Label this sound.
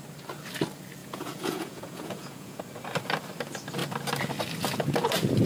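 hand tools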